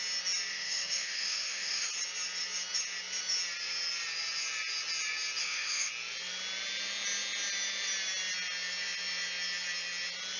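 Dremel rotary tool running a small brush wheel lightly against the metal top cap of an 807 vacuum tube to clean oxidation off it. The motor makes a steady high whine over a scratchy rubbing hiss. The pitch sags and recovers about two-thirds of the way through, and the tool stops just before the end.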